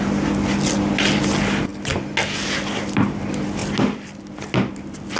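Hands kneading a ball of bread dough in a plastic bowl: a series of separate dull thumps and slaps, roughly one or two a second, as the dough is pressed and turned.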